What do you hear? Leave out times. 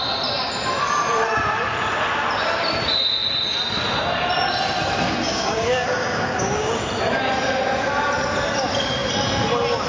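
Basketball game sounds in a large gym: a ball bouncing on the hardwood court amid a steady mix of indistinct voices from players and spectators, all echoing in the hall.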